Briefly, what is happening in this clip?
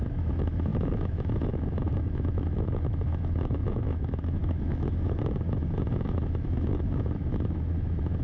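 A vehicle cruising at a steady speed: an even, unbroken drone of engine and road noise.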